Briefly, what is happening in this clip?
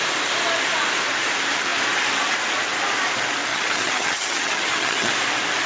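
Food deep-frying in hot oil, a steady loud sizzle.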